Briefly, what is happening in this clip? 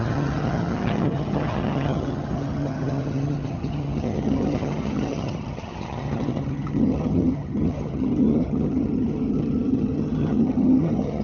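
Two-stroke enduro motorcycle engine riding off-road, its revs climbing and dropping again and again as the throttle is worked.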